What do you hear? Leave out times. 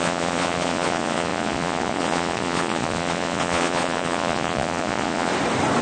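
Mountain stream rushing over rocks: a steady, even wash of flowing water.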